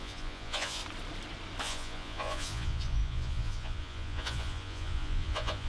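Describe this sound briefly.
Small forest stream running steadily.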